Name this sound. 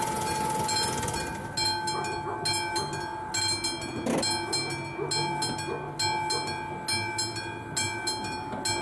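level crossing bell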